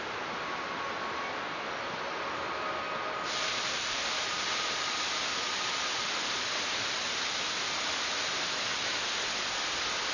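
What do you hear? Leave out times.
Waterfall and mountain stream rushing steadily.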